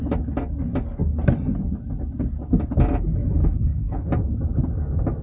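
Irregular clicks and creaks from a glider's cockpit and airframe, over a low steady rumble.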